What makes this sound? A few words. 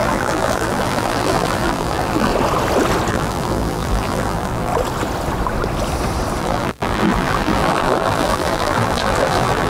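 waves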